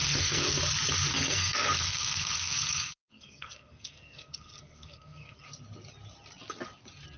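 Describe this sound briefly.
Fried rice sizzling in a wok as a metal spatula stirs it, scraping and clicking against the pan.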